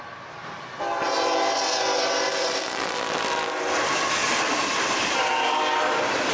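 Diesel freight locomotive's horn sounding as the train passes close by. A long blast starts about half a second in, then a short blast comes about five seconds in, over the steady rumble and clatter of the locomotive and cars going by. A brief knock comes just after the start.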